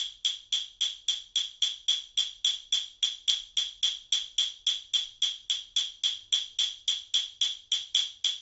Sound effects > Other
Glass applause 6
applause, cling, clinging, FR-AV2, glass, individual, indoor, NT5, person, Rode, single, solo-crowd, stemware, Tascam, wine-glass, XY